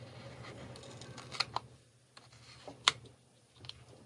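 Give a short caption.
Yellow plastic opening tool prying at the edge of a WD Black P10 external drive's metal top cover, with faint scattered clicks and scrapes.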